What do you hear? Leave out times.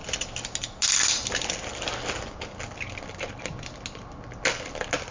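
Clear plastic wrap around a small audio interface crinkling as it is handled and cut open, with scattered small clicks.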